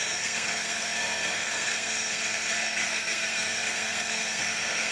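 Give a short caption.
A motor or engine running steadily and loudly with a constant hum, unchanged throughout.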